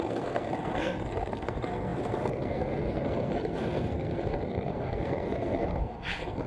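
Longboard wheels rolling fast over asphalt, a steady rumble mixed with wind buffeting the microphone.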